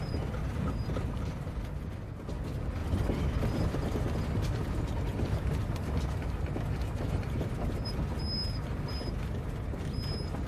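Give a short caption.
Class C motorhome driving over a rough dirt road, heard from inside the cab: a steady low engine and road rumble with frequent short rattles and knocks.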